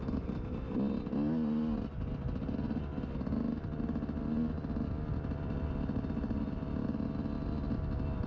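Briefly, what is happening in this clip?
Yamaha YZ125's single-cylinder two-stroke engine running under throttle, loud and fairly steady, with a few brief dips where the throttle is rolled off.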